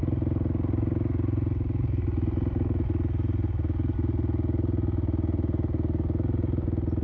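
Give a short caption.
ATC three-wheeler's engine running steadily at low revs while riding slowly.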